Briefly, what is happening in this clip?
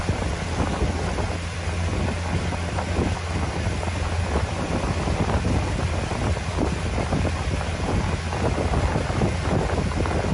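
Boat engine running steadily under way, a constant low hum, with wind buffeting the microphone and water rushing past the hull.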